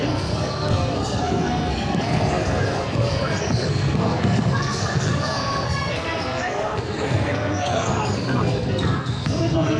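Basketball game in an echoing sports hall: players' voices calling out over one another while the ball bounces on the wooden court.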